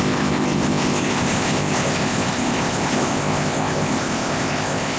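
Steady rush of fast-flowing muddy floodwater, with a small 4x4's engine faintly under it at first as the vehicle ploughs into the stream.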